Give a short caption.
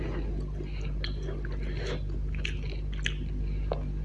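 Close-miked mouth sounds of eating chow mein noodles.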